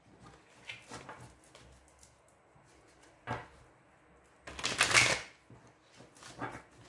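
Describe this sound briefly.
A deck of tarot cards being shuffled by hand.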